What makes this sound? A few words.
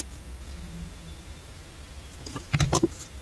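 hand tools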